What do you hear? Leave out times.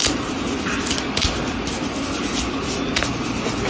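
A comb scratching and scraping through thick hair along the scalp, lifting dandruff flakes, with a few sharp clicks scattered through.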